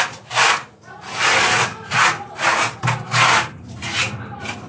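Notched trowel scraping and combing tile adhesive across a wall in a run of short strokes, one of them longer about one and a half seconds in.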